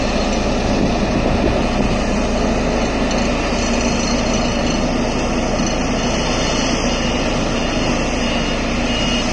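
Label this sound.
reversing alarm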